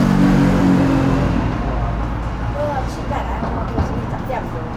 Outside the convenience store, Traffic Sound
Sony PCM D50+ Soundman OKM II